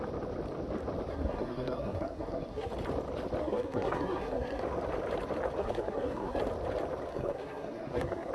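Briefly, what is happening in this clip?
Rushing wind and road noise from a bike in motion, with steady small rattles and clicks and a few sharper knocks throughout.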